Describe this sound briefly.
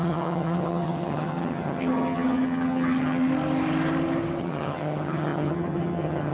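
Sports cars accelerating hard out of a corner one after another, among them a Lamborghini Aventador. Several engine notes overlap, each climbing in pitch and dropping back at an upshift, in three waves as groups of cars pass.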